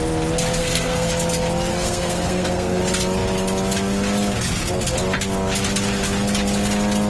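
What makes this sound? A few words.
rally car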